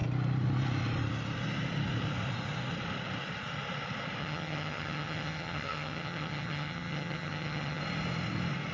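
Brazing torch flame, a steady, loud hiss with a low rumble, heating the joint between a freezer's capillary tube and its new filter dryer. It starts suddenly.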